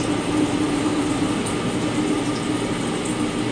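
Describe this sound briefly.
Steady hiss with a faint low hum and nothing else: the room tone of a quiet room.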